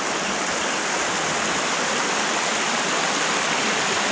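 Water of a small mountain creek running, a steady, even rush.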